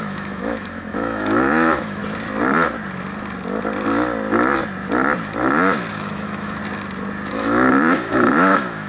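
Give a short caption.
Dirt bike engine heard close up from the riding bike, revving up and falling back again and again as the throttle is worked on a sandy trail.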